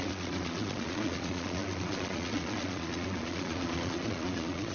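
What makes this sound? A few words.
tractor engine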